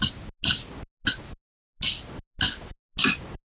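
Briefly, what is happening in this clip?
Computer mouse clicking.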